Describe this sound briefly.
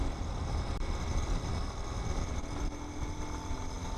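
Vitacci Raven 250's 229cc air-cooled single-cylinder engine running under way, mixed with wind rush on the microphone.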